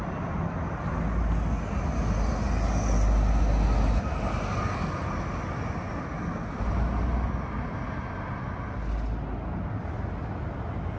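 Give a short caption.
City buses and other traffic passing on a street.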